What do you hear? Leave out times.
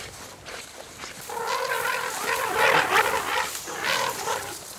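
An African elephant calling.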